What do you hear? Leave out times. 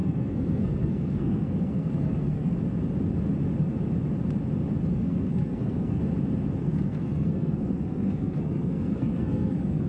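Steady cabin noise inside an Airbus A320-200 on its takeoff roll: the engines at takeoff thrust and the rumble of the undercarriage on the runway, an even low noise that holds level throughout.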